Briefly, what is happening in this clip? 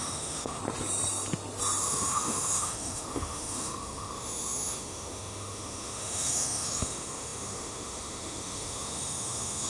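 Dental suction hissing steadily as it draws air from the patient's mouth.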